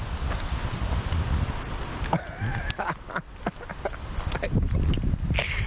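Wind buffeting an outdoor microphone, with scattered sharp ticks of falling wet snow striking it.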